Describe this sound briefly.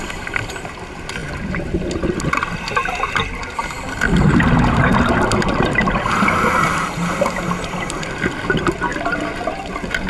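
Underwater sound of a diver breathing.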